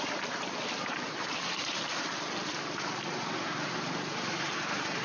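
Steady outdoor background noise with a few short crackles or clicks scattered through it.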